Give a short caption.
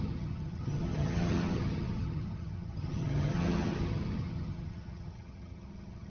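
Toyota 1KZ-TE 3.0-litre turbo-diesel four-cylinder idling steadily.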